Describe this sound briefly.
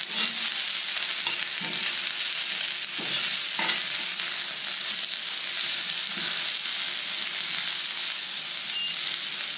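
Sliced onions frying in a pan with a steady sizzle.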